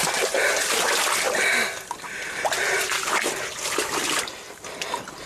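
Bats squeaking and chittering, with footsteps splashing through shallow water on the tunnel floor; the sound dies down near the end.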